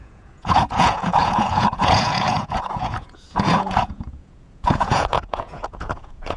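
Bench vise being cranked tight on a chain: the steel screw and handle give a loud scraping, grinding noise in two stretches of bursts, with a short pause about three and a half seconds in.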